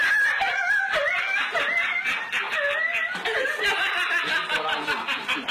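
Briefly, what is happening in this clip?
A man's vocal imitation of a dog yelping after being scalded with hot water.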